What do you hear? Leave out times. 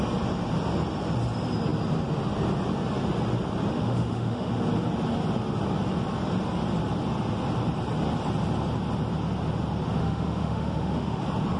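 Inside a Gillig Low Floor trolley-replica transit bus under way: its Cummins ISL9 diesel and Voith automatic transmission run steadily under road and tyre noise.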